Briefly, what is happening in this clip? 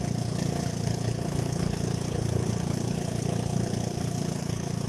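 Small engine of a motorized outrigger boat (bangka) running steadily underway, with a fast, even beat.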